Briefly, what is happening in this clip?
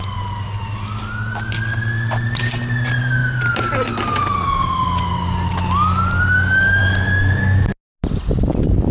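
An emergency-vehicle siren wailing.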